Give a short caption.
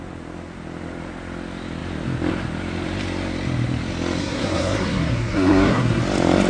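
A motor vehicle's engine running and gradually getting louder, its pitch rising and falling as it speeds up and eases off.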